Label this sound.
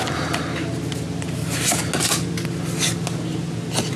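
booster pack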